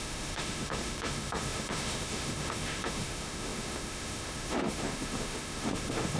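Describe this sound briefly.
Chalk tapping on a blackboard as an equation is written.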